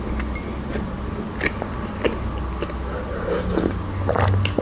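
Close-up chewing of a pâté sandwich on dark bread, with soft wet mouth clicks scattered throughout. Drinking from a mug, with a few louder gulps about four seconds in.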